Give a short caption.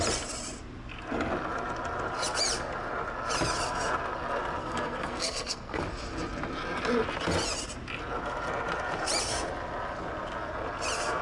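Redcat Ascent RC rock crawler with a Hobbywing 1800kv brushless motor crawling slowly over rocks and logs: a steady motor and drivetrain whine, with tyres scraping on rock and a few sharp knocks as it climbs.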